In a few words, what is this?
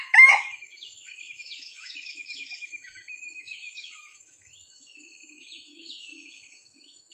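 rooster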